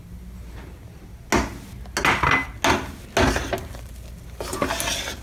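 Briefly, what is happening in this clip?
A mixing utensil knocks and scrapes against a stainless steel pot while stirring flour into mashed potatoes.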